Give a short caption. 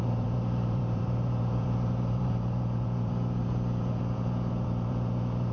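Single-engine propeller aircraft's piston engine and propeller droning steadily from inside the cabin, a constant low hum with rushing air, at unchanging power.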